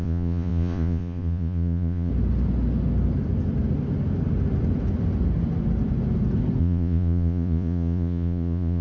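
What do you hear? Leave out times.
City bus running in traffic, heard from inside the cabin: a low engine or motor hum whose pitch steps up and down as the bus speeds up and slows, over road noise.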